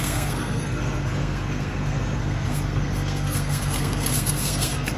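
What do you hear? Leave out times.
A steady low hum that holds the same pitch throughout.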